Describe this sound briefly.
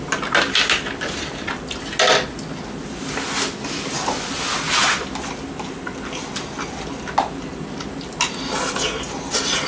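Wooden utensil scraping and knocking in a paper instant-noodle cup as curry and rice are stirred and scooped, in scattered short scrapes and clicks.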